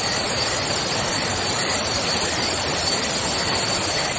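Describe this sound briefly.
Steady chorus of singing insects: a continuous high-pitched trill that does not let up, with a fainter lower pulsing chirp in the first part.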